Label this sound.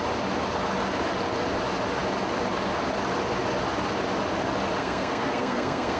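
flowing water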